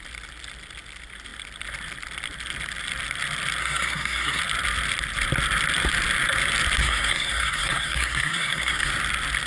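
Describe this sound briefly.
Snowboard sliding over snow.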